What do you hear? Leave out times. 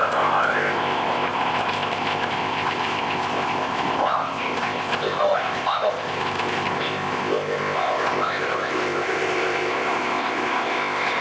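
Two Outlaw 10.5 drag race cars' V8 engines running and revving at the starting line.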